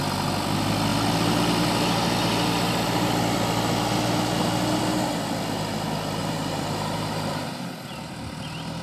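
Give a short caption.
JCB backhoe loader's diesel engine working as the front loader bucket pushes and scoops dirt, its pitch rising and falling with the load.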